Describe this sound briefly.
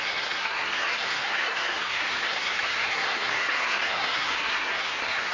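Studio audience applauding steadily, a dense clapping that holds level throughout.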